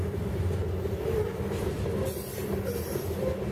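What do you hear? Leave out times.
Freight train of covered hopper cars rolling past, its steel wheels running steadily on the rails.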